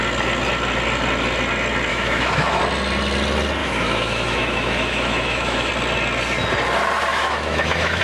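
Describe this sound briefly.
Truck-mounted borewell drilling rig running steadily under load while drilling, with compressed air blowing dust and cuttings up out of the hole.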